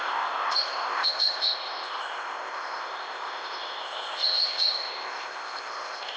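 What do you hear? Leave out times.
Birds chirping over steady background noise: clusters of short, high chirps.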